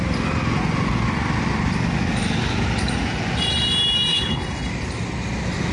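Street traffic: a steady low rumble of vehicle engines, with one horn honk lasting under a second about three and a half seconds in, the loudest moment.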